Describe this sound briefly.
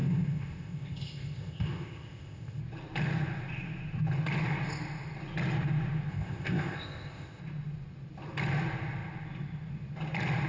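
Squash rally.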